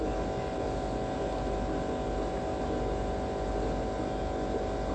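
Steady electrical hum made of several fixed tones over a low rumble, unchanging throughout.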